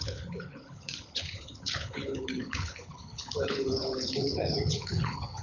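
Footsteps on a tiled floor and stairs: irregular light taps, about two or three a second, with a faint steady high tone behind them.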